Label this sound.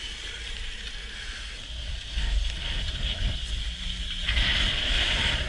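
snowboard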